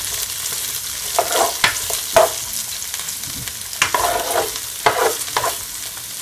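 Chopped bell peppers, onion and spring onion sizzling lightly in oil in a nonstick frying pan, stirred with a spatula in short scraping strokes. The strokes come in two bunches, starting about one and about three and a half seconds in, with one more near the end.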